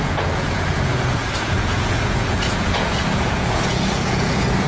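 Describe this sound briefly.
Kia Carnival minivan's 2.2-litre diesel engine running as it drives slowly up the ramp onto a car-carrier truck, over a steady low engine hum, with a few sharp knocks from the ramp.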